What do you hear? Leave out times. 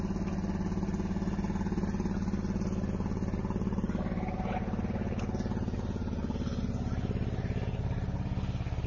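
Engine of a mobile circular sawmill running steadily, a constant low mechanical hum.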